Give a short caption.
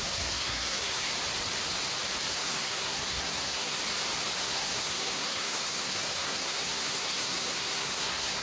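Waterfall pouring over a rock ledge onto boulders and into a pool: a steady, unbroken rush of falling water.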